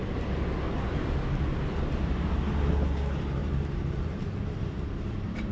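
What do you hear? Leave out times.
Street traffic: a steady rumble of vehicle engines in a traffic jam.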